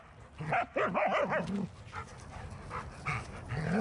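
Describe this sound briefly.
Dogs barking and yipping while they play-fight, in repeated clusters of short calls with brief lulls between them.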